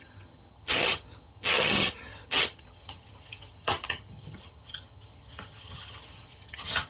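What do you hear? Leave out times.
Bristle clothes brush scrubbing dust off a graphics card's plastic twin-fan assembly.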